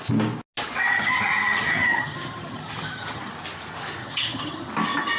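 A rooster crowing once, a long held call starting just over half a second in, followed by a couple of sharp metallic clicks near the end.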